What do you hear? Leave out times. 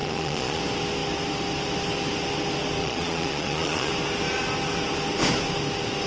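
Laminating line machinery for honeycomb doors running with a steady drone and hum.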